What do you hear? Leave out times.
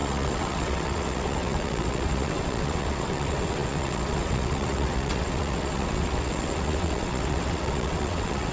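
Hamilton Beach countertop microwave running off the truck's newly installed inverter: a steady hum with an even fan whoosh over it.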